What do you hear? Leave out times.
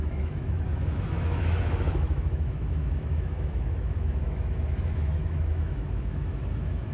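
Engine and road noise inside a moving vehicle's cabin: a steady low rumble.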